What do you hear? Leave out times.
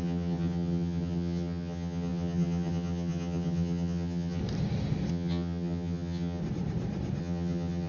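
Wax crayon scribbling back and forth on paper, a faint steady scratching as a drawn bird is colored in.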